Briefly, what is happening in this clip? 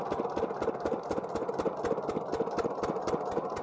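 Stationary single-cylinder diesel pump engine with twin flywheels running steadily, a fast even chug of firing knocks as it drives the well pump.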